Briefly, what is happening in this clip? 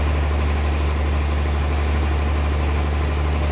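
Large band sawmill running steadily as its blade cuts through a big log: a loud, even, low drone with no letup.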